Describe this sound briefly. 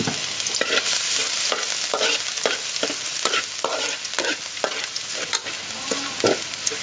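Chopped garlic sizzling in hot oil in a steel wok, stirred with a metal spatula that scrapes and clicks against the pan.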